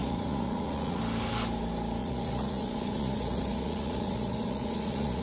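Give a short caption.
Small airbrush compressor humming steadily, with short, repeated hisses of air from airbrushes spraying paint.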